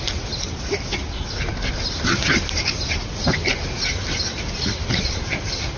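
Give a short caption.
Two small poodle-type dogs playing on grass, with a few short, faint dog vocal sounds.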